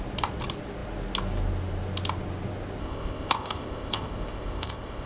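Scattered clicks of a computer mouse and keyboard, some in quick pairs, over a steady low hum.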